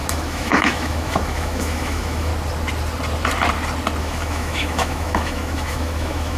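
Siamese kitten clawing and biting at a deer mask: a few short sharp taps and scratches, the loudest double tap about a second in, over a low steady hum.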